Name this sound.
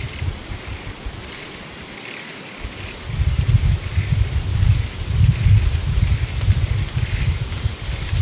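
wind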